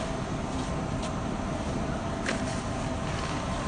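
Supermarket interior ambience: a steady low rumble with a faint steady hum underneath. A single sharp click or clack comes about two and a half seconds in, with a few fainter ticks around it.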